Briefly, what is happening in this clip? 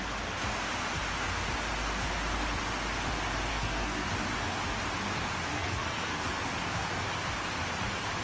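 Heavy rain falling steadily, an even hiss.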